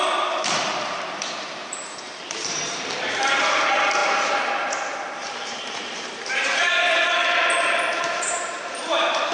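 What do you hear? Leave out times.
Futsal play in an echoing sports hall: the ball thuds off players' feet and the wooden floor.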